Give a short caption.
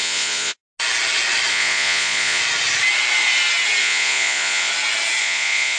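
Electric angle grinder with a thin cutting disc working the edge of a steel knife blade: a steady high whine with harsh grinding noise.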